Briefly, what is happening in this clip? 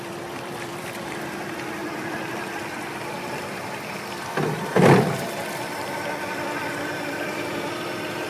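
Stream water trickling and splashing around an Axial SCX6 1/6-scale RC rock crawler as it drives through the water and over rocks, with a faint steady whine from its electric motor and drivetrain.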